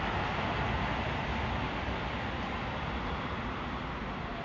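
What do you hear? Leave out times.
A Sendai Subway Namboku Line train pulling into the platform: its running noise and motor whine build up, and the whine falls steadily in pitch as it brakes.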